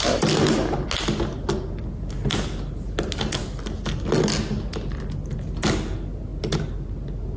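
Irregular clicks and taps of fingernails picking at a hard plastic Mini Brands capsule ball, with a few duller knocks of the ball against the tabletop.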